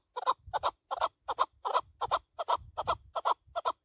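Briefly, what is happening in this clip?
Chukar partridge giving its rally call.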